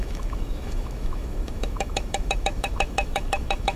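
Flat of a steel knife blade tapping a lead shot against a hatchet head used as an anvil: a quick, even run of ringing metallic taps, about seven a second, starting about two seconds in. The taps are crimping the lead weight shut onto the fishing line.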